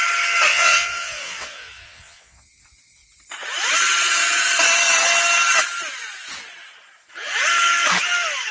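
Electric pole saw cutting branches in a tree crown, run in three short bursts. Each burst spins up to a steady whine and winds down, with quiet between bursts.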